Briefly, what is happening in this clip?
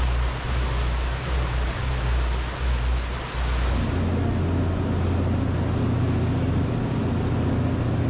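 A tour boat's engine running under way.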